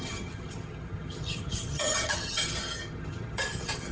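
Metal slotted spoon clinking and scraping against a pot and a bowl as boiled shrimp are scooped out. There is one sharp clink about two seconds in and a few lighter clinks after it.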